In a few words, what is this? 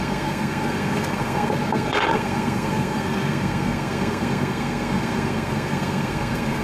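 plastic parts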